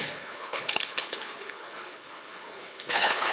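A spatula clicking and scraping against a pan as thick molten sugar is pushed out onto baking paper, with a quiet stretch in the middle. Near the end there is a brief high-pitched sound, the loudest part.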